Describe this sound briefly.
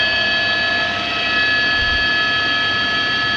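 News helicopter engine and cabin noise: a steady hiss carrying a high whine of several pitches.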